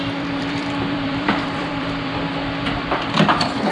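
Light clicks and knocks of a wiring harness being handled and routed around an engine, over a steady low hum in the garage.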